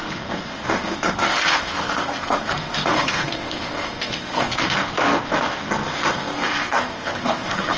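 Irregular light taps and rustles of a small pet's paws on a hard floor as it moves about, with a few sharper knocks.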